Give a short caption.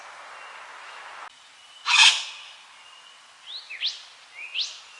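A wattlebird calling.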